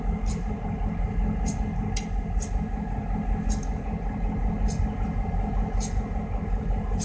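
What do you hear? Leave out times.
EMD GP38-2 diesel locomotive's two-stroke V16 engine running steadily.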